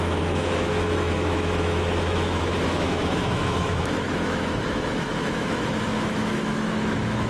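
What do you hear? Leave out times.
Skid steer engine running steadily under load while a pen is cleaned out.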